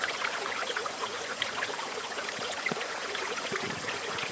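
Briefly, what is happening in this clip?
Water flowing and splashing over a small waterfall: a steady, even rush with constant fine splashing.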